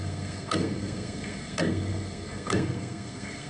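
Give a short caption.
Large mechanical clock movement ticking steadily.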